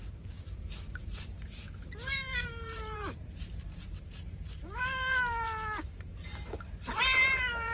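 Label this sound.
cat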